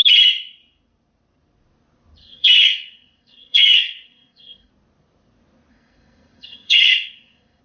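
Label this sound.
budgerigar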